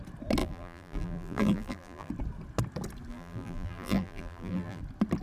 Lusowo, Polska - water against the platform
water splashing in the depressions of a plastic platform, conversations of people spending time at the lake, duck calls. (roland r-07)
województwo wielkopolskie, Polska, 29 August 2020